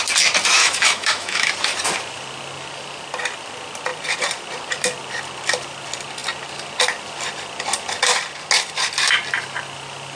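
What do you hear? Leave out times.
Metal engine parts and hand tools clinking, clicking and scraping on a workbench in irregular bursts during piston and ring work on a cast iron small engine.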